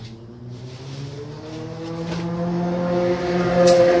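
A steady motor drone that slowly rises in pitch and grows louder over the last three seconds. A few sharp clicks come near the end.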